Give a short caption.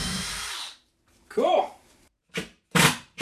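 DeWalt cordless drill running in two bursts.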